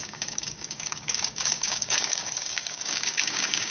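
Crinkling plastic bag of peanut butter chips being poured, the small chips falling into a bowl of thick cookie dough as a dense run of small clicks.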